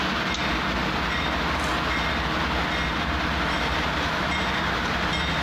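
Diesel freight train approaching, its locomotives running with a steady, unbroken noise.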